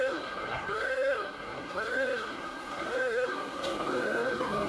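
Oblivion roller coaster machinery on its first test run: a whine that rises, holds and falls in pitch about once a second, five times over.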